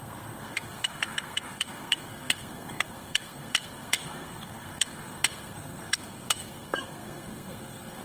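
A run of sharp metallic taps, each with a short ring, like a small hammer striking metal. They come quickly at first, then slow to about two a second, and stop about seven seconds in.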